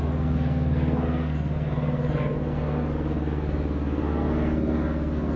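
Car driving at a steady speed: a steady low engine and road hum that does not rise or fall.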